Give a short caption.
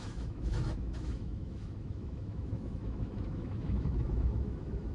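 Tunnel car wash heard from inside the car.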